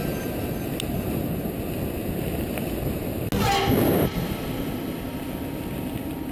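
Wind rumbling on a helmet-mounted camera's microphone with bike ride noise as a mountain bike rolls fast down a gravel forest track, with a louder rattling burst about three and a half seconds in. Near the end it cuts suddenly to a much quieter steady low hum.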